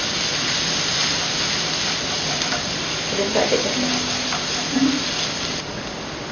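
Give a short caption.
Crushed garlic sizzling as it fries in oil in an enamel pan, stirred with a spatula.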